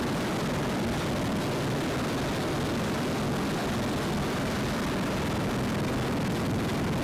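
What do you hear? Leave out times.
CH-53 heavy-lift helicopter running loud and steady, its turbine and rotor noise filling the sound.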